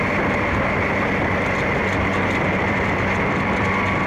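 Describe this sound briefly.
Honda CBR600F2's inline-four engine running as the motorcycle rides along, under a steady rush of wind and road noise over the onboard microphone.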